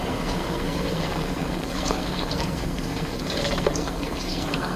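Water poured from a glass measuring jug into a stainless steel stockpot onto diced vegetables and a beef shank: a faint, steady splashing trickle.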